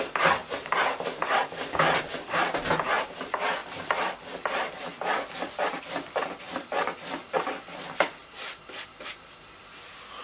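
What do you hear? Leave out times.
Long, thin wooden rolling pin (oklava) rolling thin dough on a floured wooden board.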